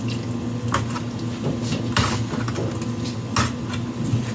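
Three sharp clicks about a second apart, with fainter ticks between them, over a low steady hum.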